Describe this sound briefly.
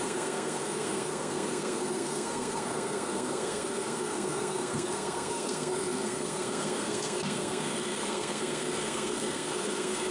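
Steady rush of water running into a bathtub.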